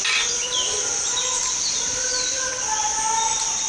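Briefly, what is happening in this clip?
A steady high chirring of crickets runs throughout.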